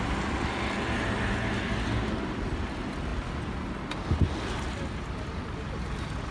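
Steady city street traffic noise from passing cars, with a short low thump about four and a half seconds in.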